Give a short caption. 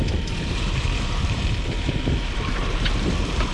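Steady low rumble of the boat's outboard motor running at trolling speed, mixed with wind buffeting the microphone, with a faint steady high whine throughout.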